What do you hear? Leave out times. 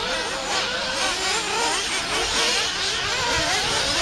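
Several nitro RC buggies racing, their small high-revving engines overlapping and rising and falling in pitch as they accelerate and brake.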